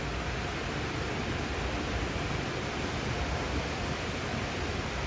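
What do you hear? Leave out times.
Car wash machinery running: a steady rushing noise with no clear pitch, like water spray and air blowers.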